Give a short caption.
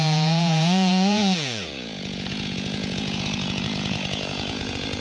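Stihl MS 500i fuel-injected two-stroke chainsaw cutting into a standing tree's trunk.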